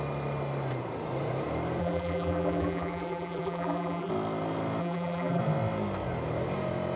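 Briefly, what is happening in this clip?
Motorcycle engine running under way.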